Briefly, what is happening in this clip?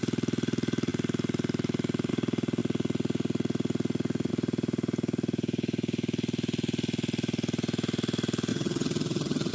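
Greaves pumpset engine running steadily, driving an irrigation water pump.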